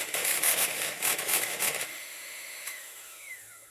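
Electric hand mixer whipping cream in a glass bowl: a steady motor whine, with the beaters rattling against the bowl for the first couple of seconds. About three seconds in the mixer is switched off and its whine falls in pitch as the motor spins down.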